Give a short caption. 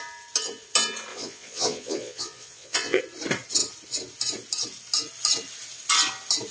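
A metal spatula scraping and clanking against a steel wok as instant noodles are stir-fried, over a steady frying sizzle.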